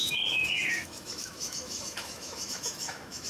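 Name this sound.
bird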